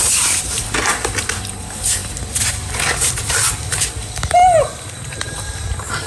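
A baby macaque gives one short, high call that falls in pitch, about two-thirds of the way through. Before it come faint rustles and crackles from peanuts being shelled by hand.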